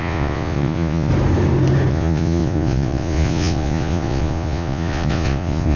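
A 2020 Chrysler Pacifica's V6 engine idling in Park, heard from inside the cabin as a steady low hum. A short click comes about five seconds in.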